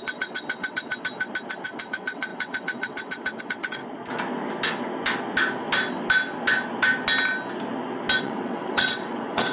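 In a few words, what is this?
hammer on anvil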